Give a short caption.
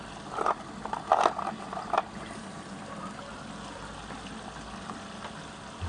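Steady rush of water swirling down a whirlpool drain.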